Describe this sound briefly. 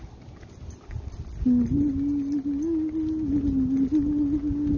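A person humming a wordless tune in three phrases of held notes that step up and down, with a low rumble underneath.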